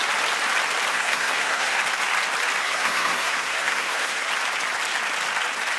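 Audience applauding, a dense, steady clapping that eases off slightly near the end.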